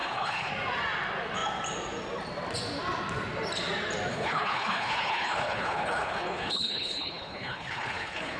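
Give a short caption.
Basketball game in a gymnasium: a ball bouncing on the hardwood and sneakers squeaking in short high chirps, over spectators' voices echoing in the hall.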